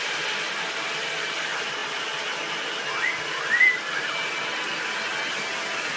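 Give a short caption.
Cordless stick vacuum cleaner running steadily with a faint whine.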